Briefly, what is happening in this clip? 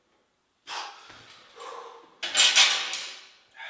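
A person's forceful breaths and grunts of effort while exercising, five in a row with gaps between them.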